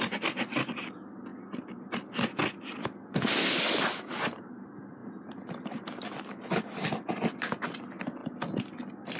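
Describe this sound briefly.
Scissors scraping and cutting along a cardboard box to open it: an uneven run of scratches and clicks.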